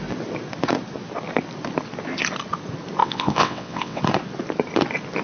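Close-miked eating sounds of soft chocolate lava cake: wet chewing and lip-smacking made up of sharp, irregular clicks, the loudest about three and a half seconds in.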